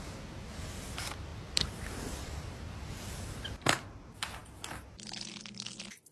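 A few sharp clicks over a steady low hum, the loudest about three and a half seconds in. The hum drops away near the end.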